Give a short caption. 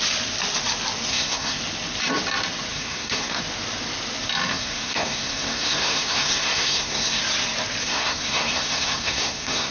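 Ham, tofu and egg sizzling in a nonstick frying pan while being stirred and broken up with chopsticks, which click sharply against the pan now and then.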